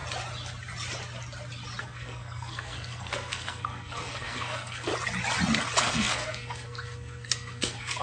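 Swimming-pool water splashing and lapping as a young lion swims through it, over a steady low hum. A brief low sound stands out just after the middle.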